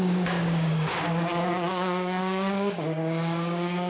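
Peugeot 208 T16 R5 rally car's turbocharged four-cylinder engine running hard at high revs, a loud steady note that breaks off briefly twice, about a second in and again near three seconds, rising slightly in pitch between the breaks.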